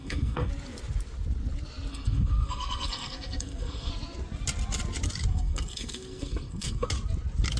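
Goats bleating in short calls, with several sharp knocks and clicks scattered through.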